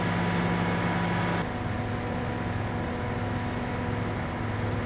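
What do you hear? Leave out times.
Cog railway rotary snowplow working through deep snow.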